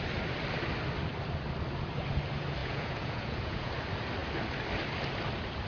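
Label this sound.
ocean waves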